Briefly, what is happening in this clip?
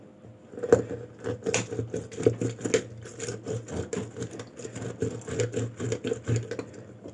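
Lemon halves twisted and pressed on a plastic hand citrus juicer.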